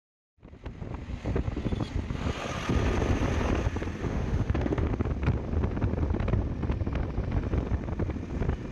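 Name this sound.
wind noise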